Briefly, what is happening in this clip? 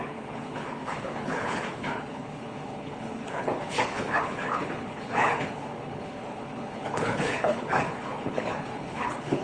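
Two dogs play-fighting, with short scattered dog noises.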